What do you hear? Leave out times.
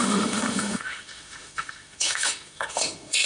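Hot ginger milk tea poured through a plastic tea strainer into a glass tumbler.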